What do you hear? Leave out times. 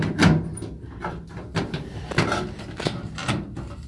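LED tube bulbs knocking and clicking against a ceiling fluorescent fixture's metal housing and end sockets as they are fitted by hand: a string of irregular sharp taps and rattles.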